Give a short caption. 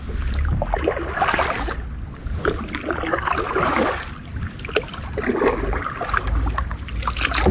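Canoe paddle strokes.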